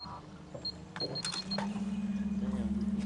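A few clicks and short high beeps, then a steady low mechanical hum with a fast, even pulse that starts about halfway through, like a small motor running.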